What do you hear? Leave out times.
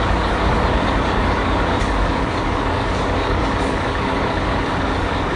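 Steady drone of an idling motor vehicle engine, low rumble with a hiss, and a few faint clicks.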